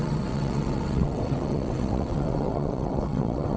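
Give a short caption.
Golf cart driving over packed beach sand: a steady rumble of wind and tyres with a constant motor hum and a thin high whine.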